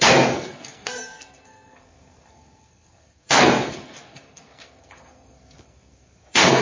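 Three rifle shots at a 3-gun match, about three seconds apart, each with a long echoing tail. Just under a second after the first, a distant steel target rings as it is hit.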